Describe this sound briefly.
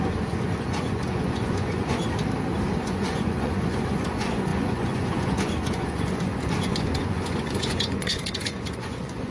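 John Deere 435 round baler running under power, its drive chain, belts and pulleys turning with a steady mechanical clatter and rattle.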